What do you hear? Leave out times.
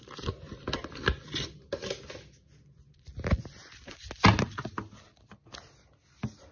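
Thin plastic packaging crinkling and tearing as it is pulled open by hand.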